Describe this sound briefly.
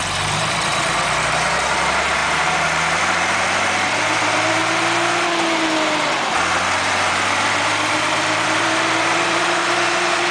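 Fendt 610 LS tractor's diesel engine running under way, heard from inside the cab.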